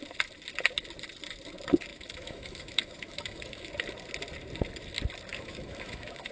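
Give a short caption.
Underwater sound picked up by a submerged camera: muffled sloshing and gurgling of water, with many sharp clicks and crackles throughout.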